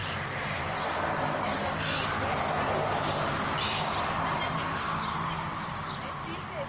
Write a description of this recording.
Recorded with a pair of DPA4060s and a Marantz PMD661